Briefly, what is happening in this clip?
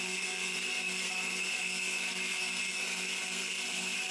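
Electric stand mixer running steadily with a high motor whine as its beater creams margarine and sugar in the bowl.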